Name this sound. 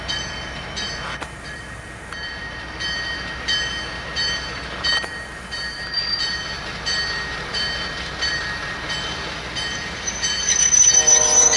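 passenger train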